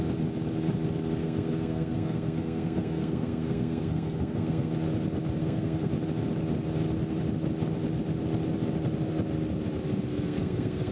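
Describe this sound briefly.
A small motorboat's engine running at steady cruising speed, one even drone.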